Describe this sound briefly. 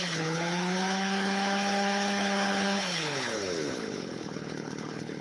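Mitsubishi TB26 26cc two-stroke brush cutter engine being pull-started: a few short bursts as it sputters and catches.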